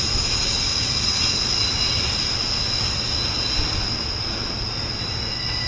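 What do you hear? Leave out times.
Freight train of flatcars loaded with continuous welded rail rolling away, its low rumble slowly fading. A steady high-pitched whine runs above it.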